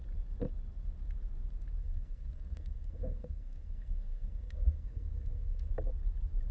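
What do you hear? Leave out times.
Underwater recording: a steady low rumble of water moving around the camera.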